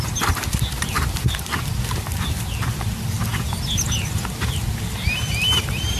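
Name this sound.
horse hooves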